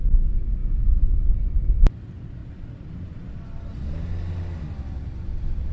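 Cars rolling slowly past: a lowered Lexus LS sedan pulls by at low revs, its engine note rising and falling briefly about four seconds in, and a Datsun Fairlady Z draws nearer toward the end. A loud low rumble fills the first two seconds and breaks off suddenly with a click.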